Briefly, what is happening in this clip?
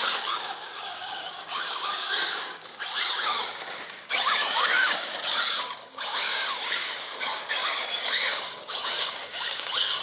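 Traxxas Slash RC short-course truck driven hard in loose sand: its motor whines up and down with the throttle while the spinning tyres spray sand.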